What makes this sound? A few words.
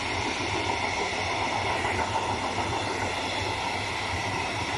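freight train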